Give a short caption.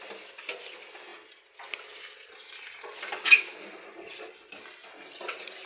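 Sheep eating from a black rubber feed tub: irregular crunching and rustling of feed, with scattered knocks and scrapes against the tub.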